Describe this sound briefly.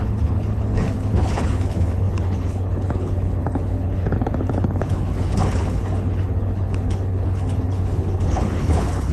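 Electric passenger train running: a steady low hum.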